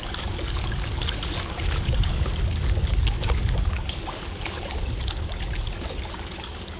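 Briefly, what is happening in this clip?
Single-engine floatplane's piston engine and propeller running steadily at low power as it taxis on the water.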